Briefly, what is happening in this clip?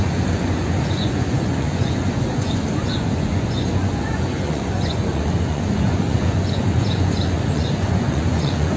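Outdoor park ambience.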